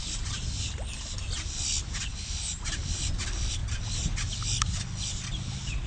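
Wind on the microphone, a steady low rumble, with scattered faint clicks and ticks over it.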